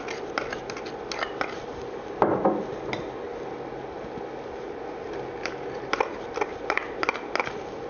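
A spatula scraping cubed candied peel out of a bowl into a stainless saucepan of warm sugar-and-honey syrup, with a run of scattered clicks and taps of the spatula against bowl and pan over a steady hiss.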